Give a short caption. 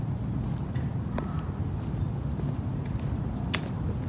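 Crickets chirping in a steady, high, pulsing trill over a low rumble, with a few sharp clicks scattered through.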